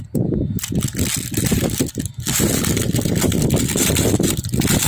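Clear plastic parts bag crinkling and rustling as it is handled, with irregular crackles over a steady low rumble.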